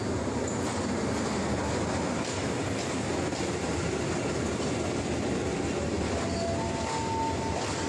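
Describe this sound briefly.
Hitachi-built diesel-electric locomotive (SRT HID class) hauling a passenger train into a station, its engine and running noise growing steadily louder as it nears.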